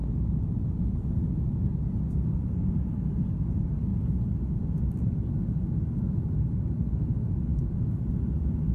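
Steady low rumble of engine and airflow noise inside the cabin of an Airbus A330-300 in its climb-out, its Rolls-Royce Trent 700 turbofans running at climb power.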